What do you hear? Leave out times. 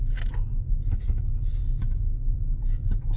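Close-up eating sounds: chewing, with a plastic fork scraping and clicking against a styrofoam takeout container in scattered strokes, over a steady low hum.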